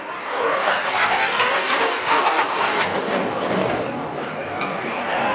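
Military jet aircraft flying past. Its loud engine noise swells about a second in and then holds steady.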